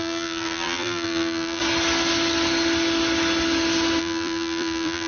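Shop vac running steadily with a constant motor whine and airflow hiss, its hose vacuuming up water and broken glass from a boat's ski locker.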